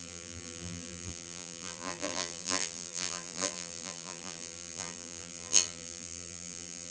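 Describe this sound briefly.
Sliced mushrooms sizzling in a hot aluminium pot on a gas burner.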